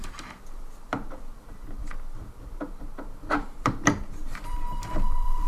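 Scattered light clicks and knocks as the power is plugged in, then, near the end, a small DC motor spinning up a plastic fan blade, with a steady high whine.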